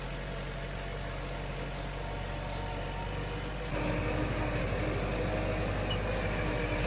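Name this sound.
tractor engine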